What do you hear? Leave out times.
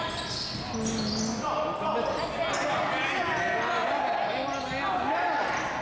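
Basketball bouncing on a hardwood gym floor during play, with many short knocks among the players' voices and calls in a large, reverberant gymnasium.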